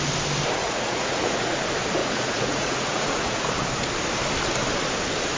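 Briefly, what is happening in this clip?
Steady, even outdoor background noise with no distinct events.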